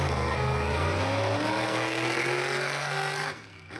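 Monster truck engine revving hard, its pitch climbing through the middle, then stopping abruptly about three and a half seconds in.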